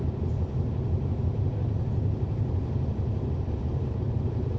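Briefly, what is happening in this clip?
Cabin sound aboard a 2011 NABI 40-SFW transit bus: its Cummins ISL9 inline-six diesel running with a steady low rumble.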